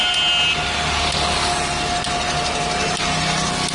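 Roadside traffic running steadily, with a brief high-pitched beep just after the start and a sharp tick about once a second.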